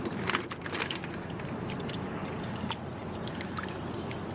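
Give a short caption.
Water sloshing around a wading angler as he sets a metal-legged fishing platform into the shallows, with a few brief louder splashes, over a steady low hum.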